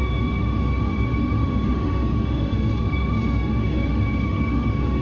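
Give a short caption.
Boeing 737 MAX 8's CFM LEAP-1B turbofan engines at climb thrust, heard from the cabin over the wing: a loud, steady, deep rumble with a steady high-pitched whine on top.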